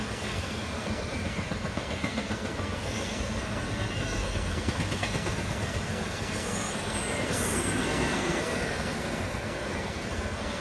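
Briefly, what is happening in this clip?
Double-stack intermodal well cars of a CSX freight rolling past on a curve: a steady rumble of steel wheels on the rails.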